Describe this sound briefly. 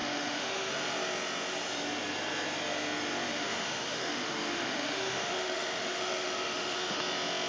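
Chop saw cutting through metal, the spinning wheel grinding steadily into the workpiece at an unchanging level.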